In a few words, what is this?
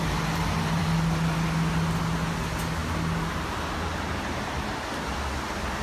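ambient noise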